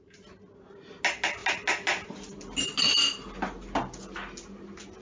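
Stainless steel dog bowl being handled: a quick run of sharp clacks, then one bright metallic ring near the middle, followed by scattered clinks, over a faint steady hum.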